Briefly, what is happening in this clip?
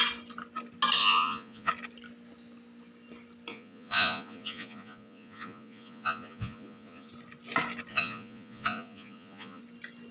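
Metal spoon scraping and clinking against a stainless steel pot and dishes in scattered bursts, with one sharp clink later on, over a steady low hum.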